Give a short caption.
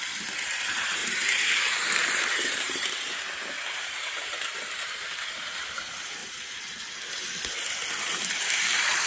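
Miniature HO-scale live-steam locomotive running on model track.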